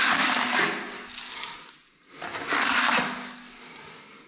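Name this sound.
skimming blade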